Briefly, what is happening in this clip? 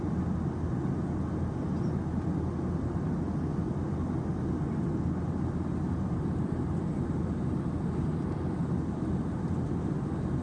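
Jet airliner cabin noise in flight: the steady, low-pitched noise of the engines and airflow, heard from inside the cabin at a window seat.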